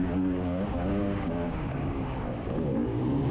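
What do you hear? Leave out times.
Two-stroke enduro motorcycle engine being ridden hard, revving up and down constantly as the throttle is worked.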